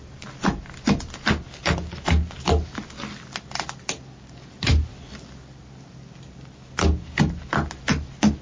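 Thick black slime popping and clicking as fingers press and poke into it, the air pockets bursting with sharp pops about two or three a second. There is one run of pops early on and another near the end, with a brief crackle just before the end.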